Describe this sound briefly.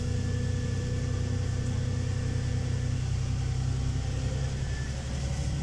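Inside a LiAZ 5292.22 city bus under way: a steady low engine and road rumble.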